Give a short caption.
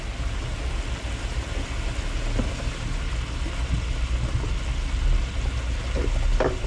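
Wooden spoon stirring a thick flour mixture in a metal pot, scraping and knocking against the pot's sides.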